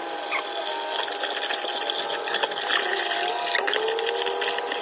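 Water in a kitchen sink as raw chicken is rinsed, a steady watery hiss with a few small squeaks, and a sharp knock about four seconds in.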